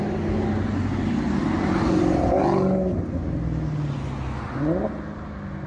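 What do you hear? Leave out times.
Sports car engines revved again and again in short blips, each rising and falling in pitch.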